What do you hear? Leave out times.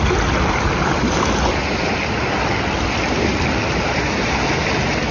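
A fast-flowing river in flood, its muddy current rushing and churning in a steady wash of water noise.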